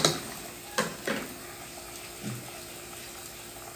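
Wooden spoon stirring chicken in a stainless steel pot, knocking against the pot a few times in the first second and a half. The sauce simmers quietly underneath, with a faint steady hum.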